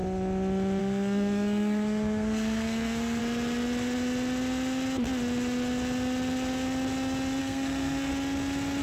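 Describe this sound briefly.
Motorcycle engine running hard at high speed.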